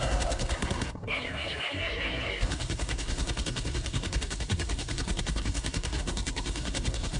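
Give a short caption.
Rapid automatic gunfire, a steady fast stream of shots.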